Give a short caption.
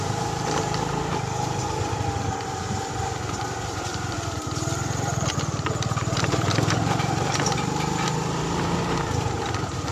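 Motorcycle engine running as it is ridden over a rough dirt track, its revs rising and falling, with scattered knocks and clicks from the bumps.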